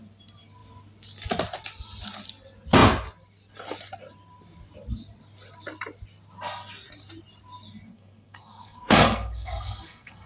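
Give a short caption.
Plastic shrink-wrap on VHS cassette boxes crinkling as they are handled, with a few sharp knocks as the boxes are set down on a tiled floor.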